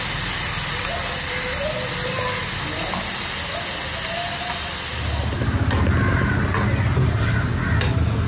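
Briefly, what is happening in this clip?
Chopped, hand-squeezed banana flower sizzling in a hot pan as it is dried out.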